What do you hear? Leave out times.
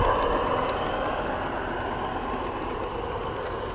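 LGB G-scale model trains rolling past close by on garden track: wheels clattering over the rail joints and a whine that drops in pitch, loudest early and fading as they move away.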